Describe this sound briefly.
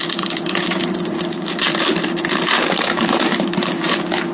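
Crinkling and crumpling of a foil trading-card pack wrapper being handled.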